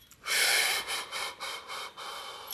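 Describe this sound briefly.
Handling noise: rustles and scrapes of fingers turning and flexing a small strip of old iron, with a few light clicks.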